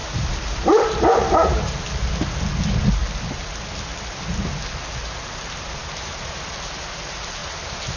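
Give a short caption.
Steady rain falling, an even hiss.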